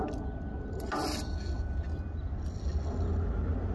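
A short hiss of a WD-40 aerosol can sprayed through its straw onto a seized sensor nut, about a second in, over a steady low rumble.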